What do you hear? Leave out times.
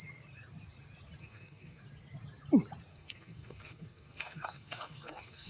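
Steady high-pitched drone of insects.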